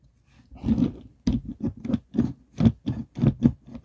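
Die-cast Matchbox toy car pushed back and forth by hand along an orange plastic Hot Wheels track. Its wheels and body make a string of short clicking, scraping rattles, about three or four a second, beginning just under a second in.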